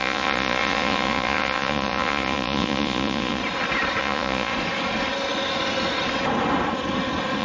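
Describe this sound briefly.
Talaria Sting electric dirt bike under way: a steady whine from its electric motor and drivetrain, drifting slightly in pitch with speed, over fluttering wind rush on the microphone.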